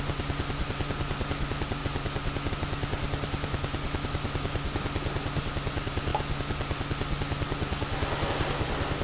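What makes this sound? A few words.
hum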